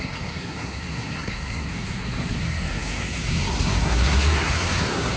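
Car driving on the road, heard from inside the cabin: steady road and engine noise that swells about three and a half seconds in.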